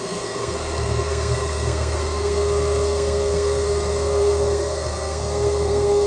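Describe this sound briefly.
Haas TM-1P CNC mill end-milling oxygen-free copper under flood coolant: a steady hiss of coolant spray over a low hum, with a mid-pitched cutting whine that breaks off and returns several times as the tool moves through the part.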